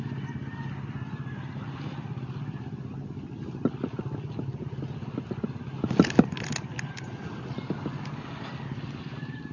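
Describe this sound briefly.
Steady low engine drone with a fine, even pulse, like a motor running.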